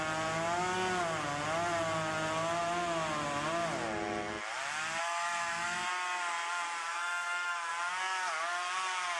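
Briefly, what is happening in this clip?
Gasoline chainsaw cutting into a standing tree trunk, its engine pitch repeatedly rising and falling as the chain bites into the wood and frees up again.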